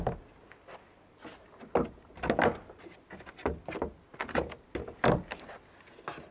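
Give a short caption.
Wooden door of a homebuilt smoker being handled and opened: a string of irregular wooden knocks and clunks from its latch and boards.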